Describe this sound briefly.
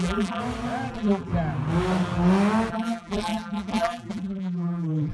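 Drift car's engine revving hard and falling back again and again.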